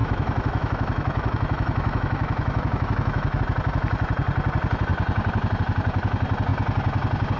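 Royal Enfield Himalayan 450's single-cylinder engine running at low revs, a steady, even thumping of about a dozen beats a second as the bike rolls in slowly.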